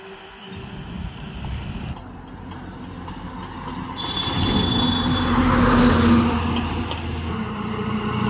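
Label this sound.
truck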